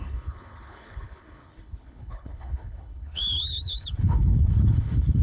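A high, wavering whistle, under a second long, about three seconds in, followed by a low rumble of wind buffeting the microphone.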